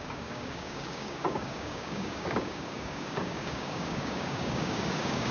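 Seawater lapping and splashing against a rocky shoreline, with a few short splashes and the wash getting louder near the end. Wind rumbles on the microphone.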